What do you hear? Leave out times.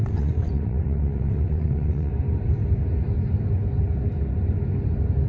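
A steady low rumble with a faint constant hum, without change.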